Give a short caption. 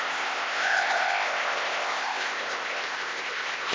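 Studio audience applauding and laughing in response to a stand-up joke.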